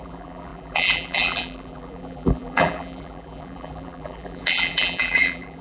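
Dishes and cutlery clattering off to the side: a quick run of clinks about half a second in, a dull knock and a click in the middle, then another run of clinks at about five seconds.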